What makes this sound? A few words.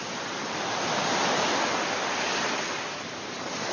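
noise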